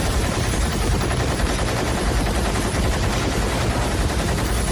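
Continuous rapid fire from a giant multi-barrelled rotary machine gun, a dense unbroken rattle of shots, as mixed in a film soundtrack.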